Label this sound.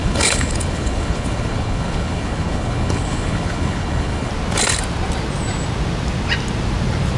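catapult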